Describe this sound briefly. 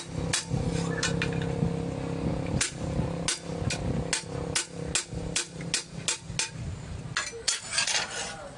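Hand hammer striking steel on a post anvil, driving a punch held in tongs through the red-hot plough-disc blade steel to make holes.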